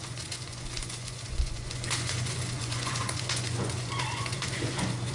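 Marinated chicken breasts sizzling in hot oil in a stainless steel skillet, with scattered pops as water from the marinade turns to steam under the oil and spits it up.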